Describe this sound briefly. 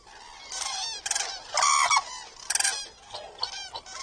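A flock of common cranes calling.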